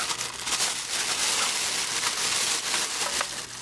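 Thin clear plastic packaging bag crinkling and rustling continuously as a small camera is worked out of it by hand, dying down near the end.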